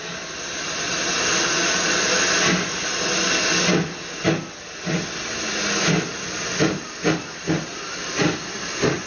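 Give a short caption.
Steam locomotive with a loud steady hiss of escaping steam, from open cylinder drain cocks.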